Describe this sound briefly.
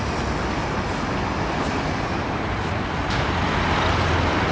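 City street traffic.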